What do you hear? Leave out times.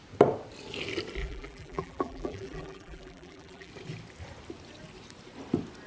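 Wooden spatula stirring wet fermenting rice mash in a glass jar: irregular wet squelching and sloshing, with sharp clicks and knocks scattered through.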